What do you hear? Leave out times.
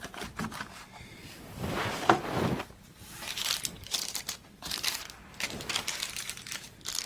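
Plastic wrap crinkling and tearing as a trading card box is opened, mixed with scattered sharp clicks and taps of hard plastic card cases being handled.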